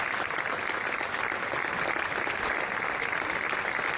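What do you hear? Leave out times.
An audience applauding, a dense and steady clapping.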